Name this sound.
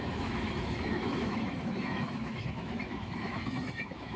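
train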